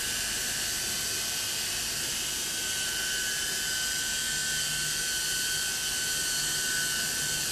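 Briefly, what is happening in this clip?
Dual-action polisher running on car paint during the cutting stage of a paint correction.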